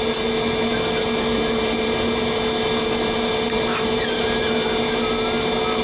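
Steady electrical hum with a few faint clicks and small squeaks from handling, as a spoon and plastic-gloved hands scoop mince filling onto a round of dough.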